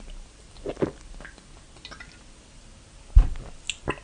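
Drinking beer from a glass bottle: faint gulps and mouth clicks, a sharp knock about three seconds in, then a loud, short breathy exhale near the end.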